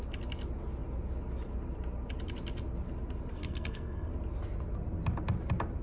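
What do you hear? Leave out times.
Bare switches on a mechanical keyboard with the keycaps removed, yellow and brown switches, pressed by fingers in short runs of sharp clicks.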